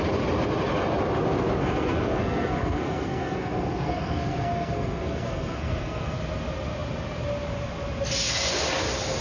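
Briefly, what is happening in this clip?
Kingda Ka roller coaster train rolling past on its track.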